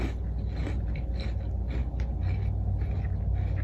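A person chewing a mouthful of Cap'n Crunch cereal in milk with sliced jalapeños: faint, irregular crunching over a steady low hum.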